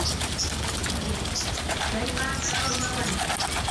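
Geese pecking grain from bowls: faint, scattered clicks and taps of bills on feed and bowl, with a few short, faint bird calls near the start and about two seconds in.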